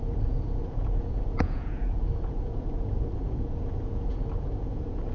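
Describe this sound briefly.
Amtrak passenger train riding along, heard from inside the car.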